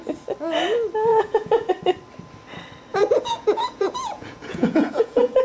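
A three-month-old baby laughing in quick, high-pitched bursts while being bounced on an exercise ball, with a pause of about a second midway.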